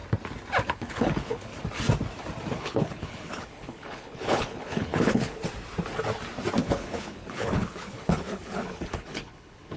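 Packaging being handled as a sneaker box is taken out: irregular rustling, scraping and small knocks.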